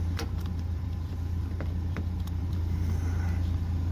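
A trailer wiring plug being pushed into a pickup's bumper-mounted trailer socket, with one sharp plastic click about half a second in and two lighter clicks around two seconds in, over a steady low hum.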